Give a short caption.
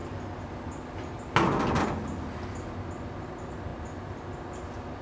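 Steady machinery hum in a rice mill.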